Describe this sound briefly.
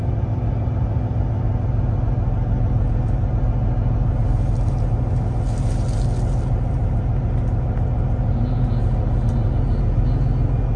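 Inside the cab of a 2024 Kenworth T680 semi truck pulling slowly away in a low gear: the diesel engine's steady low rumble, with some road noise.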